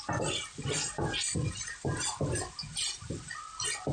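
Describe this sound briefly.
Wooden spatula scraping and stirring diced pancetta, garlic and onion frying in a wok, with a faint sizzle.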